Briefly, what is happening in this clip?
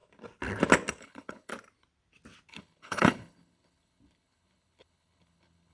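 Steel adapter plates and the threaded screw tool of a brake caliper piston wind-back kit clinking and clicking against each other as they are handled and fitted together. The clinks come in several clusters.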